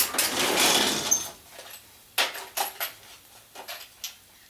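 Metal tool-chest drawer sliding on its runners with a rattling rush, then a few sharp clinks of small tools knocking together as the drawer is rummaged through.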